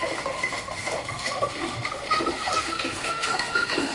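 Water poured in a steady stream into a glass bottle, splashing, with a ringing note that rises slowly in pitch as the bottle fills.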